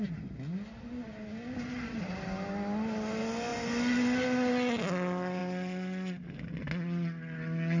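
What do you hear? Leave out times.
Cross-country rally cars racing on dirt tracks, in three cut-together passes. First an engine revs up and shifts through the gears.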